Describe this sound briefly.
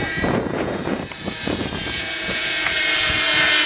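Nitro glow-engined radio-controlled helicopter flying aerobatics, its engine and rotor whine gliding up and down in pitch as the manoeuvres load the rotor. Repeated rushing swells come from the Thunder Tiger 600mm flybarless main blades.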